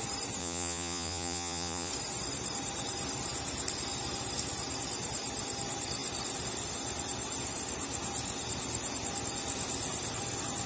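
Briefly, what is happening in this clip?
Crickets chirring in a steady high trill over the low running of a CC201 diesel-electric locomotive approaching along the track.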